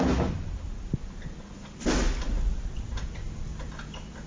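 Ratchet wrench working a fastener on a pressure washer's Kohler engine: two heavier strokes about two seconds apart, then light ratchet clicks.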